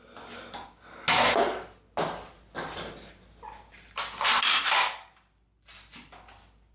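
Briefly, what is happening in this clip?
Sharp plastic clacks and knocks from a cheap toy foam-ball blaster being cocked and fired, a few separate bangs with short quiet gaps between them.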